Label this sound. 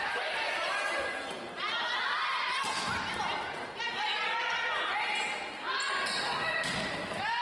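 volleyball crowd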